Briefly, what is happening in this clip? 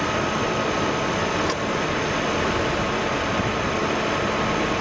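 1998 Volvo V70's inline-five engine idling close up in the engine bay, its accessory belt turning the air-conditioning compressor, whose re-shimmed clutch stays engaged.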